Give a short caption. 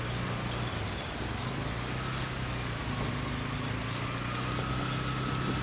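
A motor vehicle's engine running steadily while driving through deep floodwater, its note wavering a little, over a continuous rush and splash of water.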